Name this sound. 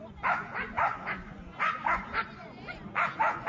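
dog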